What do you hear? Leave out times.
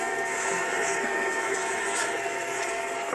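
SUNLU S9 Plus 3D printer idling with its cooling fans running: a steady hum with several held tones.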